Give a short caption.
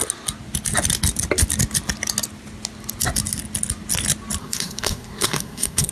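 Triple-peak lock-pick rake worked in a brass padlock's keyway under tension from a tension wrench: quick, irregular metallic clicks and scrapes of the pick over the pin tumblers. The pins are not setting, and the lock does not open.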